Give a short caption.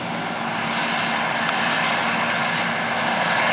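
Case IH 8120 Axial-Flow combine working a wheat field close by: a loud, steady machine drone with a high whine.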